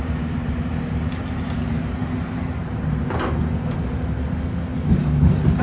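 Excavator's diesel engine running steadily, with a few loud metal clanks and knocks near the end.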